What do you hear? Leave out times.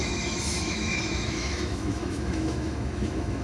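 Hokuriku Shinkansen train running into a station, heard from inside the car: a steady low rumble.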